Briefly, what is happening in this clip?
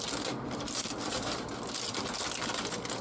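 Aluminium foil being folded and crimped shut by hand, crinkling in quick irregular bursts.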